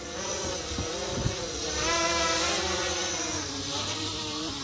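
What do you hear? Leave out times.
Blade 200 QX quadcopter's propellers and brushless motors buzzing as it flies in close overhead, growing louder and wavering in pitch with the throttle.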